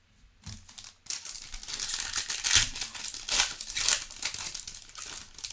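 Foil wrapper of a Select Soccer trading-card pack crinkling and tearing as it is ripped open by hand: a run of irregular crackling rustles starting about half a second in.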